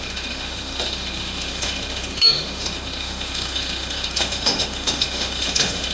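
Steel hitch clanking against the steel winch frame as it is fitted into its storage slot: one sharp, ringing clank about two seconds in, then several lighter clinks near the end. A tractor engine idles steadily underneath.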